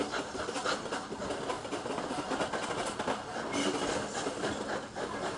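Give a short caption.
Steam-hauled passenger train running along the line, heard from a window of one of its coaches: wheels clattering and rumbling over the rails, with the steam exhaust of GWR 0-6-0PT pannier tank 4612 working at the head of the train.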